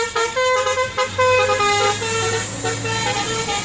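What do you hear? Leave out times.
A bus's multi-tone "telolet" horn playing a stepped tune.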